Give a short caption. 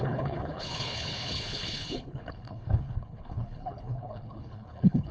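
Scuba diver breathing through a regulator underwater.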